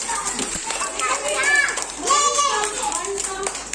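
Young children's voices chattering and calling out together, with a few scattered hand claps.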